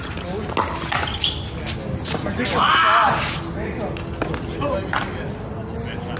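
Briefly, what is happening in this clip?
Pickleball rally: repeated sharp pops of paddles striking the plastic ball, at an uneven pace, with shoes scuffing on the hard court. A few short shouts and calls from the players come in between.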